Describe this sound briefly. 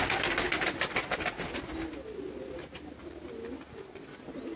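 Domestic pigeons cooing softly.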